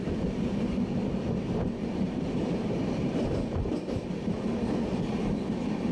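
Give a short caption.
A moving train: a steady, loud rumble with a few sharp clicks along the way.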